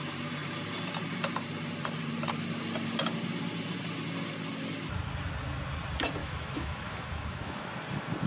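A few light metallic clicks and taps of an open-end wrench and steel hydraulic hose fittings being threaded and tightened, the sharpest about three seconds in, over a steady low background hum.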